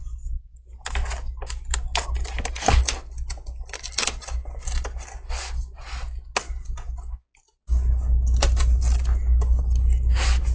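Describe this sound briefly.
Laptop screen bezel being pried loose with a metal pry tool: irregular clicks and scrapes of metal on plastic, with a few longer rasping stretches as the double-sided adhesive tape gives way. A low steady hum runs underneath.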